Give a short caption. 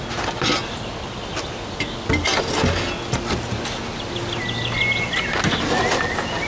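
Songbirds chirping and trilling, with several sharp wooden knocks and clatters as a long wooden board is handled and set down across logs.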